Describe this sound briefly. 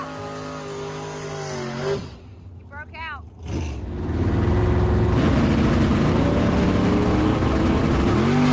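Chevrolet Vega drag car's engine running loud and lumpy.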